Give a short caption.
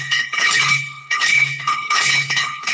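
Manual post driver pounding a steel T-post into the ground.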